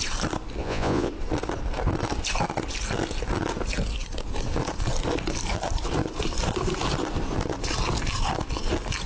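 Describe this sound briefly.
Close-miked crunching of freezer frost being bitten and chewed, a dense run of crisp crunches, with a metal spoon scraping through the frost in a bowl.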